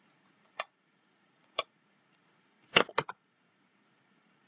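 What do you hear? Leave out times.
Computer keyboard keys pressed one at a time.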